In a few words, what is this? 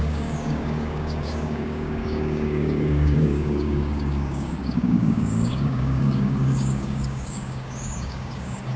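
vehicle engine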